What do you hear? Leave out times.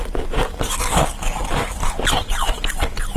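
Close-miked biting and crunching of hard, granular layered frozen ice: dense crackling crunches, bite after bite.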